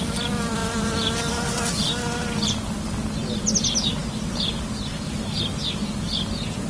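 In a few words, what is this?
honeybee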